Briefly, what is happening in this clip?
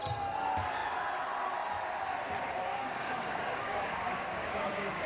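Basketball bouncing repeatedly as it is dribbled on an indoor court, over a steady hubbub of players' and spectators' voices.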